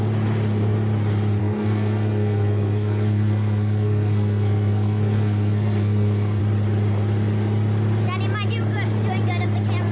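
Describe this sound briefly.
Jet ski engine running at speed over the water.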